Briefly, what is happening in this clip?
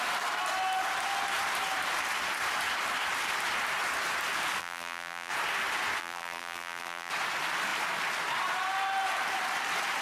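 Audience applauding steadily in the house as the aria ends.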